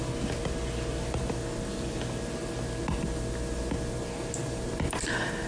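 Stylus tip tapping on a tablet's glass screen during handwriting: faint, scattered light clicks, with a quick cluster of three about four and a half seconds in.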